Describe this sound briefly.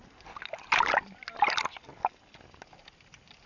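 Underwater.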